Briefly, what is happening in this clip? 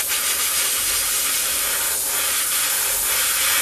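Airbrush spraying black lacquer paint: a steady hiss of air and paint that starts abruptly, with a few brief dips.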